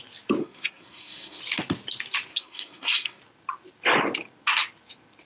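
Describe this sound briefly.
Handling noise close to a computer microphone.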